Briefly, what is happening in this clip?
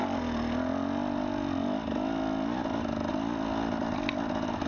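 Husqvarna enduro motorcycle's engine revving up and down continuously as the bike is ridden over a rough, rocky dirt trail, with occasional knocks and clatter from the bike.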